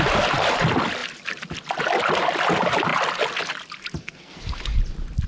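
Hands splashing and swishing in lake water beside a personal watercraft, rinsing off, for about four seconds. It then goes quieter, with a few drips as the water is shaken off the hands.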